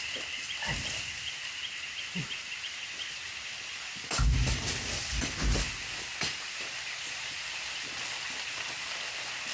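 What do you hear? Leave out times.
Oil palm fruit bunches thudding into a wooden truck bed as they are thrown up and loaded by hand.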